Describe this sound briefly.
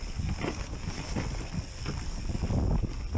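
Mountain bike riding a rough dirt trail: tyres rumbling over the ground with frequent irregular knocks and clatter from the bike, a rattly GoPro mount, and wind on the microphone.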